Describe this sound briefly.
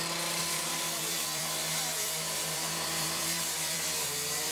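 Power cut-off saw running as it cuts into a steel roller shutter, throwing sparks.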